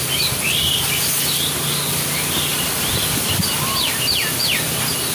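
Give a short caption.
Small birds chirping in short, quick calls.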